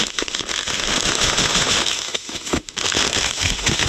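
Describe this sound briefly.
Plastic groundbait packets crinkling and rustling in the hands as dry feeder groundbait is shaken out of them into a bucket.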